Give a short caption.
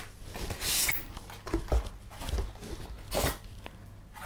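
Cardboard box and its white packing inserts being handled and lifted out: scattered rustles and light knocks.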